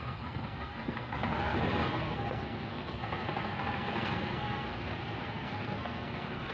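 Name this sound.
golf cart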